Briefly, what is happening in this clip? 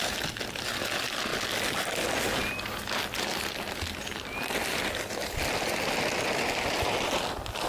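Plastic bags of garden soil being handled and emptied: crinkling and rustling of the plastic.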